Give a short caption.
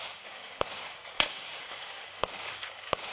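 A string of handgun shots, about two dozen sharp cracks fired singly and in quick pairs at irregular spacing as the shooter works through a course of fire. A faint steady low hum lies underneath.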